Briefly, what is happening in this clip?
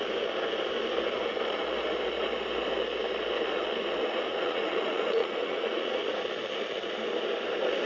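Steady radio static: an even hiss from a radio receiver with no signal coming through.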